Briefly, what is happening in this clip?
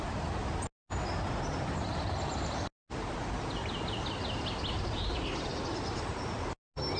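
Wild songbirds singing and calling in short high phrases and chirps over a steady low background rumble.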